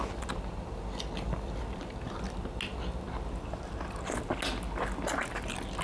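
People chewing mouthfuls of pounded yam and meat: wet mouth clicks and lip smacks, one sharp click about two and a half seconds in and a quicker run of them in the second half.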